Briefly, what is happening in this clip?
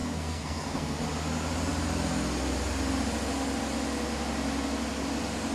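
Turbo diesel multiple unit pulling away under power.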